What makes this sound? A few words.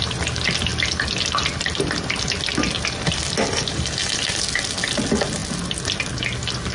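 frying oil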